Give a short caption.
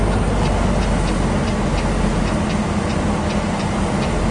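Steady running noise inside a semi truck's cab in slow traffic, with a low engine rumble underneath.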